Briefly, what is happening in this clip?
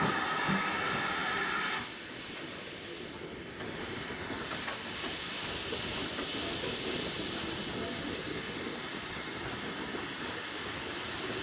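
Steam-hauled train under way, heard from a carriage.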